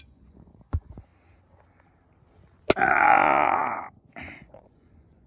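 A man's loud, drawn-out throaty vocal sound lasting a little over a second, past the middle, starting with a sharp click. A dull thump comes about half a second in.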